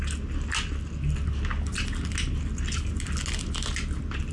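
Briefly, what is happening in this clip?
A person chewing and crunching food at close range, with many sharp crunches and wet mouth clicks, over a steady low hum.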